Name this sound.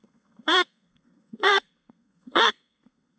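duck call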